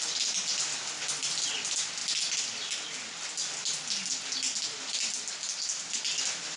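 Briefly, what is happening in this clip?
Steady rain, a dense patter of drops on leaves and hard surfaces.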